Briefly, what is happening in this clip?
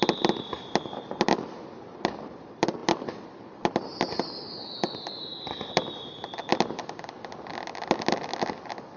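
Fireworks display: aerial shells bursting in a run of sharp bangs.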